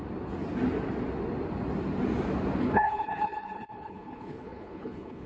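New York City subway train rumbling in along the track, growing louder. About two and a half seconds in comes a short blast on the train's horn, lasting about a second and a half, and then the train runs on past with a softer rumble.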